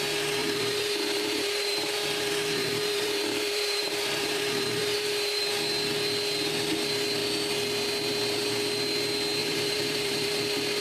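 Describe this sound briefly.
Electric hand mixer running steadily at one speed, a continuous motor whine, its two beaters whipping egg whites and sugar into a French meringue.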